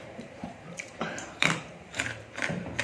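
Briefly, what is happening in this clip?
Close-miked chewing and mouth sounds of a person eating rice and curry by hand: an irregular string of short clicks and smacks.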